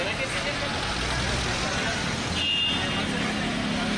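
Street traffic noise, a steady mix of passing vehicles, with a brief high-pitched sound a little over halfway through.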